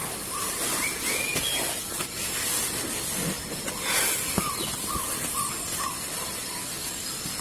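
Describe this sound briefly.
Birds calling: a single falling chirp.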